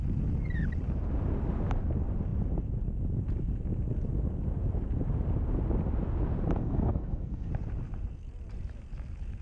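Wind buffeting the microphone of a mountain-bike-mounted camera at speed, mixed with tyre noise on a dirt trail and a few sharp knocks from the bike over bumps. The rush eases near the end as the bike slows.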